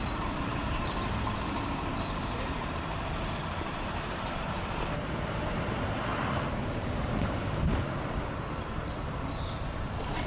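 Steady low rumble of motor-vehicle noise, with a couple of low thumps about three quarters of the way through.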